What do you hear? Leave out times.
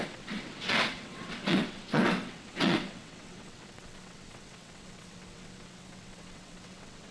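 Handling and movement noises.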